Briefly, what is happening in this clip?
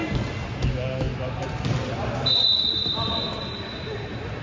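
Indoor volleyball match in an echoing sports hall: players calling out and shouting, and a volleyball bouncing and being struck.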